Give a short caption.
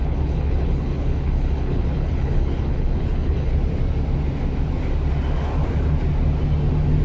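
Alexander Dennis Enviro400 double-decker bus under way, heard from the upper deck.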